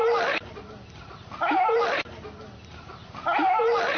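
A dog barking in three outbursts, each about half a second long and spaced about two seconds apart.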